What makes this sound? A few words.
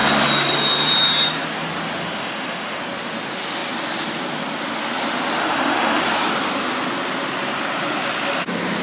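car traffic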